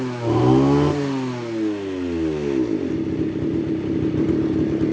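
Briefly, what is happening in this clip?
Kawasaki TJ27 27cc two-stroke brush cutter engine revved hard in about five quick throttle bursts, each rising and falling back.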